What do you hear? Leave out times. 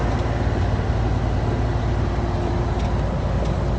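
Inside a semi-truck's cab while driving: the engine and road noise make a steady low drone.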